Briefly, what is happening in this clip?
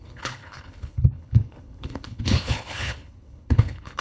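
Cordless impact driver run in several short bursts, backing screws out of an angle grinder's housing. In between come sharp clicks and clinks of screws and small parts dropped into a bowl and plastic tool parts being handled.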